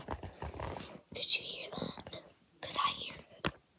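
A person whispering close to the microphone in three short stretches, ending with a sharp click.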